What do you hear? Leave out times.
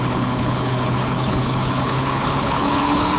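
Suzuki Hayabusa inline-four motorcycle engine running at a steady cruise under rushing wind noise.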